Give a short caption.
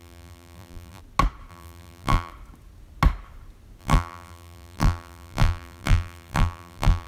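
Wood being chopped with an axe.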